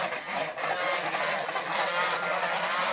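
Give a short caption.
A flock of domestic geese honking continuously, many calls overlapping into a loud clamour. The geese are calling at a puppy close to the flock.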